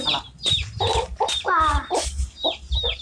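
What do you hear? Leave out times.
Chickens clucking.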